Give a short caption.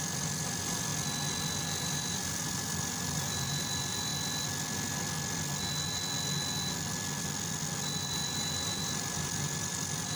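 Fiber laser marking machine deep-engraving aluminum, running steadily: an even hum and hiss, with a faint high tone pulsing on and off in a regular rhythm.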